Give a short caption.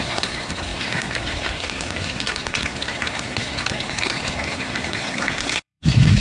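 Beef short ribs searing fat side down in hot olive oil in a stainless steel roasting dish over charcoal: a steady sizzle with frequent sharp crackles and pops.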